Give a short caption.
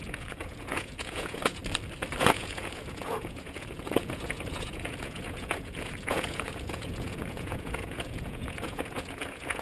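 Mountain bike rolling downhill over a rocky, gravelly dirt trail: tyres crunching on loose stones and the bike rattling over bumps, with sharp knocks throughout.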